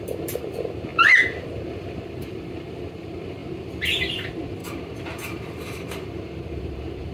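Pet cockatiel giving two short calls while its pin feathers are being rubbed: a sharp, loud one about half a second in and a fainter, rougher one about three and a half seconds in. A few faint clicks come in between.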